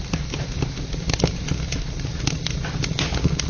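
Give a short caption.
Wood fire crackling in a fireplace: irregular sharp pops and snaps, some much louder than others, over a low steady rumble.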